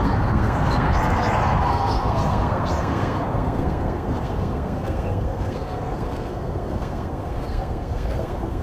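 Outdoor street ambience: a low rush, likely a passing vehicle, fades over the first few seconds while a bird chirps several times in short calls during the first three seconds.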